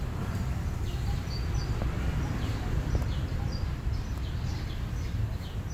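Small birds chirping: short, high, slightly falling chirps, a few each second, over a faint low steady background rumble.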